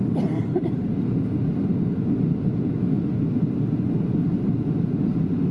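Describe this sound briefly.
Steady cabin drone of a Boeing 737-700 on final descent, engine and airflow noise heard from a window seat.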